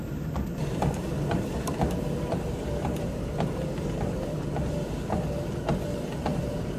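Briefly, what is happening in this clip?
A Precor treadmill running with a steady hum and even ticking.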